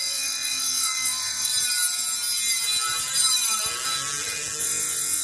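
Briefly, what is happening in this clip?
High-speed handheld rotary tool with a cut-off disc cutting sheet metal: a steady high whine.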